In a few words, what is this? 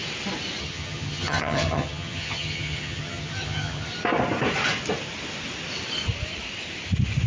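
knock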